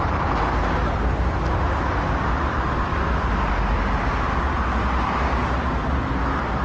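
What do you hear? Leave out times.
Road traffic on a city street.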